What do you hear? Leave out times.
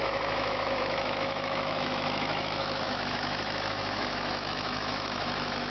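Belarus MTZ-82 tractor's four-cylinder diesel engine running steadily as the tractor drives through deep snow.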